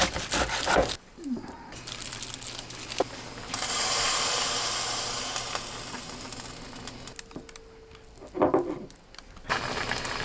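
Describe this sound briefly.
A steel pot of spicy pollack stew bubbling at a steady boil, heard in several short stretches.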